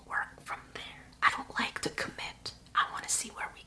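A woman whispering a few short phrases.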